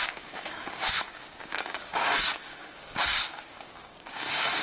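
Snow being cleared from paving: five rough scraping strokes, each about half a second long, coming roughly once a second. Some strokes start with a low knock.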